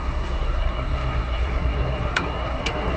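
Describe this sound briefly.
Tractor-trailer's diesel engine idling steadily.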